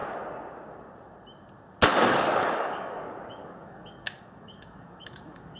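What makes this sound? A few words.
revolver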